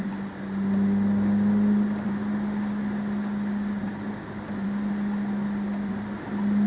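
A car driving on a rain-soaked road, heard from inside: steady hiss of tyres on wet pavement under a constant low hum that briefly drops out every couple of seconds.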